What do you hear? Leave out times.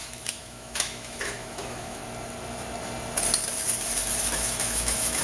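Utensil clicking and scraping irregularly against a stainless steel pot as gelatin powder is stirred into hot soda.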